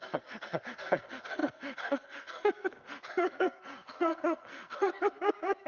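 A man laughing into a microphone in a long run of quick, high-pitched laughs, ending in one long held vocal note near the end.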